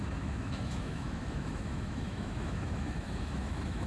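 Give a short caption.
Freight cars of a long mixed freight train (covered hoppers, gondolas and tank cars) rolling past: a steady low rumble of steel wheels on the rails.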